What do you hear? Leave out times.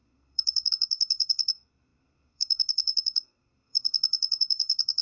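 Loxoblemmus doenitzi, the angular-headed field cricket, singing at 29 °C.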